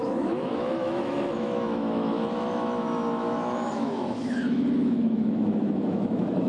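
Coyote V8 Mustang drag cars doing burnouts, engines held at high revs that waver up and down as the rear tyres spin. A little over three and a half seconds in, the revs drop to a lower, steadier note.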